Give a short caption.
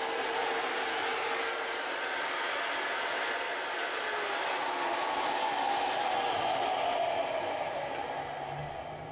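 Handheld wood router motor starting up with a rising whine and running at a steady high pitch.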